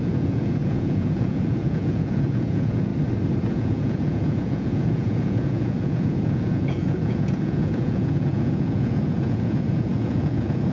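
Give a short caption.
Boeing 777-300ER's GE90-115B turbofans and the rushing airflow, heard inside the cabin during the climb after take-off: a loud, steady, dense low rumble with a faint high whine above it.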